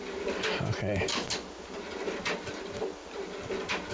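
Slide projector mechanism clicking as slides are changed: several sharp clicks, spread irregularly over a steady tape hiss. A short, low voiced murmur comes about a second in.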